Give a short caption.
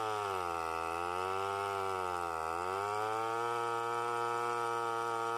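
Stihl 070-type two-stroke chainsaw idling unevenly.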